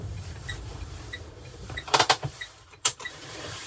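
Cabin sound of an Opel Rocks-e electric microcar moving slowly: low road rumble fades out over the first two seconds, while a turn-signal indicator ticks about every two-thirds of a second. A few loud knocks come about two seconds in, and a single sharp click follows about a second later.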